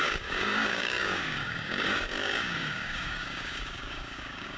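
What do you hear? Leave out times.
Honda CRF450 motocross bike's single-cylinder four-stroke engine through a Yoshimura twin exhaust, revving up and down repeatedly while riding a dirt track, heard from a camera on the handlebars.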